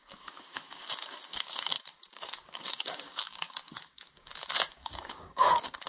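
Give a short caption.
Foil Metal Universe hockey-card pack being torn open and its wrapper crinkled: a long run of crackling rustles.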